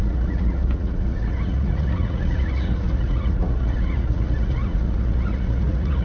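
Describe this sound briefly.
Charter fishing boat's engine running steadily with a low drone, while the boat holds on a fishing spot.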